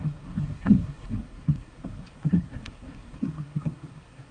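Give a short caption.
Small waves slapping irregularly against the hull of a drifting Gheenoe skiff.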